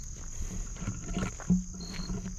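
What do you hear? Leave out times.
Footsteps and rustling through marsh vegetation over a steady high chorus of late-summer insects such as crickets.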